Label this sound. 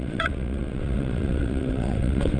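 variometer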